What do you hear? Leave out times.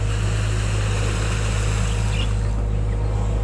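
Hitachi hydraulic excavator's diesel engine running steadily, heard from the cab, with scattered knocks and scrapes as the machine and its bucket work through the mud.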